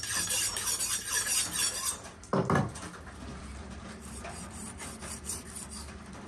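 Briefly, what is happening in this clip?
A raw whole goose handled and cut with a knife on a wooden cutting board.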